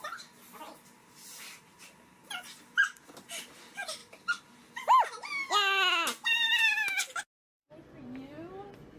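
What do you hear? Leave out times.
High-pitched whimpering cries.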